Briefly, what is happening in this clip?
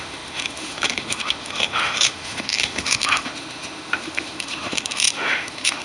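A sable Shetland Sheepdog puppy gnawing a large rawhide chew close up: irregular sharp crunches and clicks of teeth on hide, coming in clusters with short pauses.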